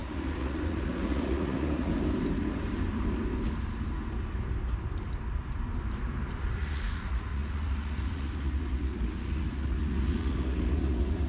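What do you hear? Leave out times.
Outdoor ambience in a snowstorm.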